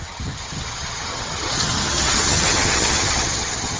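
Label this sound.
sea waves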